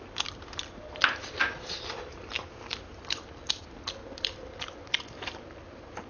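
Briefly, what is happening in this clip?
Close-miked eating: irregular clusters of sharp, crisp bites and chewing.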